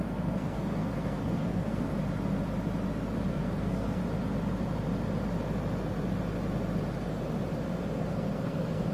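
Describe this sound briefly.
JCB 3DX backhoe loader's diesel engine idling steadily.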